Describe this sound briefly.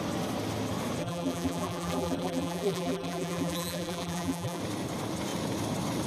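Automatic two-colour L-fold napkin paper machine running at speed: a loud, steady mechanical clatter and hum from its rollers and folding gear, with a few faint short squeaks.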